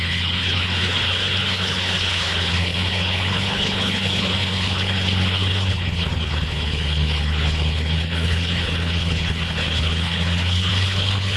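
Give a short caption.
A Suzuki Vitara (Escudo) 4x4's engine driving off-road.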